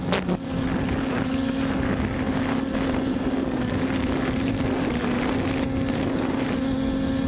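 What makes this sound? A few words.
drone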